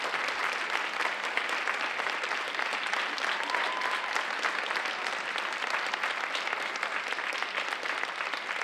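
Audience applauding steadily, a dense patter of many hands clapping that tapers slightly near the end.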